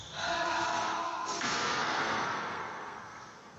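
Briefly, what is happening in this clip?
A squash ball being hit by a racket and rebounding off the walls of a squash court in a continuous solo rally.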